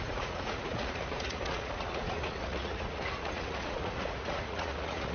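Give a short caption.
Passenger coaches rolling steadily past, their steel wheels clicking and rumbling over the rail joints.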